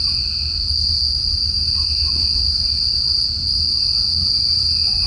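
Steady high-pitched chorus of insects such as crickets, with a steady low rumble underneath and a few faint chirps near the end.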